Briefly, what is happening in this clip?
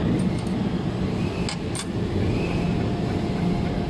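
1500 W laser welding machine welding a steel pipe.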